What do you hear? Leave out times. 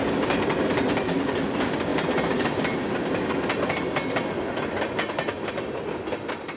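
Freight train of tank cars and covered hoppers rolling past.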